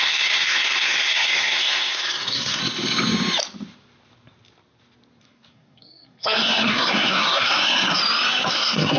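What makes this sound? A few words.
cordless drill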